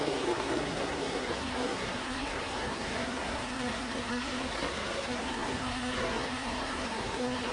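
Steady rush of water falling over a waterfall's rock ledges, with a soft, low, held tone underneath.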